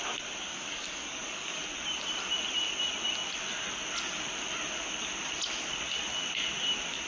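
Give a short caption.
Outdoor ambience with a steady high-pitched hum and a fainter on-and-off buzz.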